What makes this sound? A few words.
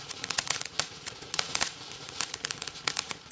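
firework fountain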